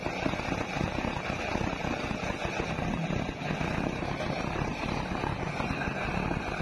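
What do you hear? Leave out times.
Homemade waste-oil burner, its flame drawn and pushed by a steam jet through a venturi instead of a blower, burning with a loud, steady rushing noise.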